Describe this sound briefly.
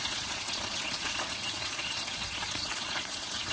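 Raw chicken pieces sizzling in hot oil in a nonstick frying pan as they are browned for brown stew chicken.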